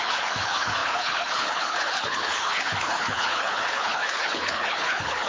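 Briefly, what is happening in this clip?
Sitcom studio audience laughing together, one long laugh that holds at an even level throughout.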